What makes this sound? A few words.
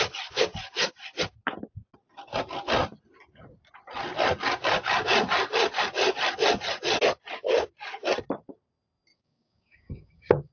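hand saw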